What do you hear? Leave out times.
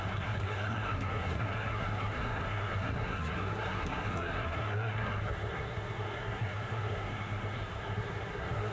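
Vehicle engine and road noise on a fast-forwarded expressway drive: a steady low hum under a high whine.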